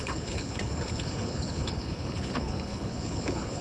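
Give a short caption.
Insects trilling steadily at a high pitch, with a few faint sharp clicks.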